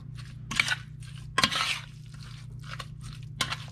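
Metal spoon stirring raw pork spare ribs coated in a thick herb paste in a stainless steel pot: wet, crunchy squelching and scraping in a few separate strokes.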